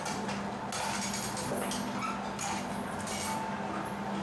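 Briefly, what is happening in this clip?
Crutches knocking and clicking on a stone terrazzo floor as a person walks on them, with metallic clinks between the knocks.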